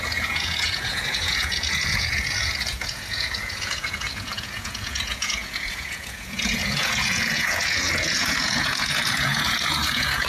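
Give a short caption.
Motorized Thomas TrackMaster toy engine running along plastic track, its small electric motor whirring and its wheels rattling, with a few sharp clicks.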